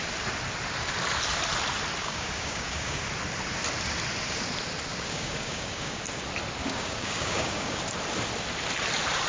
三貂角, New Taipei City - Sound of the waves
Sound of the waves
Zoom H6 XY mic+ Rode NT4
New Taipei City, Taiwan, 21 July 2014, ~14:00